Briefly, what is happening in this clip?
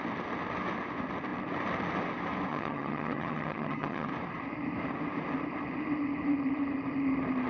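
Mountain bike being ridden in the rain, heard through a bike-mounted action camera: a steady rush of tyre and wind noise on the microphone.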